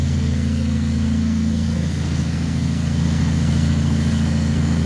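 Heavy truck's diesel engine running under way, heard inside the cab. Its note drops slightly about two seconds in, and a second later it runs louder.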